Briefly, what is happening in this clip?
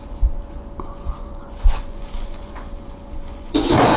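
Scattered clinks and knocks of a metal spoon and dishes on the table.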